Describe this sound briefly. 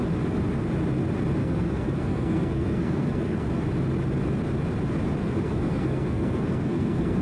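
Steady, unchanging low rumble of a Boeing 767-300 jet airliner's engines and airflow.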